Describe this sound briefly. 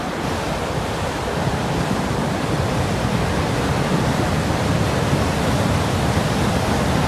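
Storm waves breaking on Lake Superior's shore in strong wind.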